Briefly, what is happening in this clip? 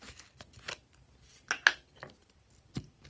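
Sticky slime stretched, pulled and squeezed by hand, making rapid crackling and popping clicks.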